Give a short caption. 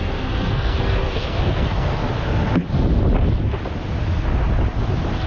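Wind buffeting a head-mounted GoPro's microphone while wakeboarding at speed.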